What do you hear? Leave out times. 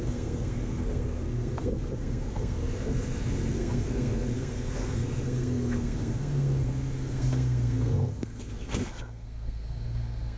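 Jeep Wrangler engine running at low speed with a steady low rumble while crawling over a rough gravel track, its pitch rising and falling a few times.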